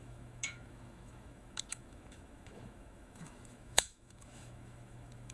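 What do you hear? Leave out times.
Small plastic clicks and taps as a flat-pin plug is pushed into a black plastic flat-to-round plug adapter and handled on a wooden table.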